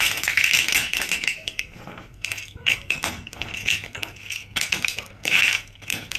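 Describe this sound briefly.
Plastic model aircraft cracking, snapping and crunching under the rope soles of wedge espadrille sandals as they step on and grind them, in irregular clusters of sharp cracks with brief pauses between.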